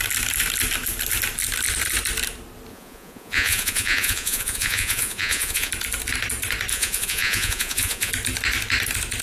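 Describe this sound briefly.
Typing on a Cornetto 60 mechanical keyboard with Milkstotle 65 g switches, GMK Toxic ABS keycaps and an FR4 plate in a pin-mounted sandwich build.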